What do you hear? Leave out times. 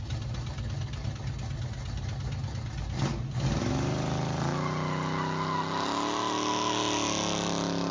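Chevrolet Monte Carlo SS V8 running as the car rolls slowly by and pulls away.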